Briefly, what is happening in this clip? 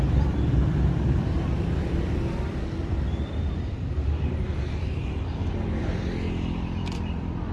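Motor scooters and other road traffic passing close by, engine notes rising and falling as vehicles go past.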